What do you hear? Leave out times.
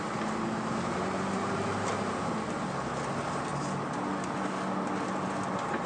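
Cab of a 2002 MAN 12.223 bus under way: the diesel engine pulling along with steady road and tyre noise.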